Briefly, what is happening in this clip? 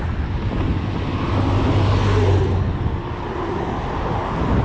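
Steady wind rush on a GoPro Hero7 Black's microphone as a mountain bike is ridden.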